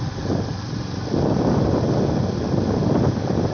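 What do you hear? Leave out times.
Wind rushing over the microphone with the running of a small motorbike on the move.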